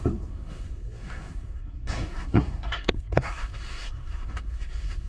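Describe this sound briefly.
Gloved hands handling insulated pipes and armoured cables.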